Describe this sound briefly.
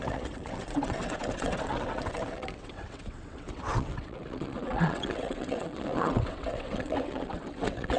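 Mountain bike riding fast down a rough dirt and rock trail: a steady rattle from the chain and frame and the tyres running over dirt and stones, broken by sharp knocks as the bike hits bumps and rocks.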